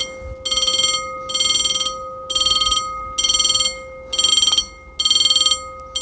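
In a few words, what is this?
level-crossing bell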